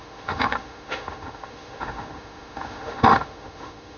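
A few light clicks and knocks, with one sharper knock about three seconds in.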